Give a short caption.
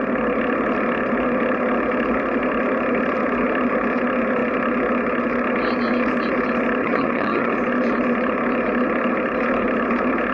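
Steady rushing wind and tyre noise of a bicycle ride, picked up by a camera mounted on the moving bike.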